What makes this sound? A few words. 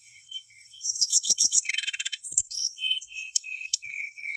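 songbird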